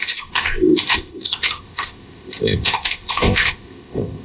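Computer keyboard typing: a quick run of faint key clicks, with a short pause near the end.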